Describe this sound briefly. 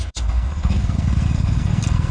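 Irregular scraping, rustling and sharp clicks as a cardboard phone box is handled among plastic rubbish.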